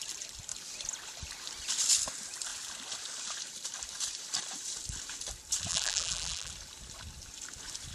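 Water splashing and sloshing, with irregular low thuds and surges of hiss.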